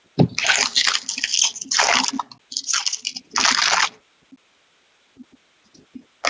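Hockey card pack wrappers being torn open and crinkled in several short bursts, followed by two sharp clicks near the end.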